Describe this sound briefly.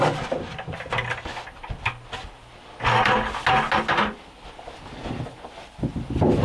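Potatoes tumbling out of a plastic bucket onto slatted wooden shelves, a dense clatter of knocks.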